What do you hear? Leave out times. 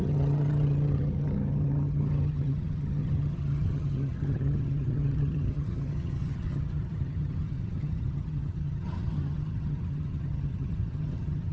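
Honda Africa Twin CRF1100 DCT's parallel-twin engine running under load off-road.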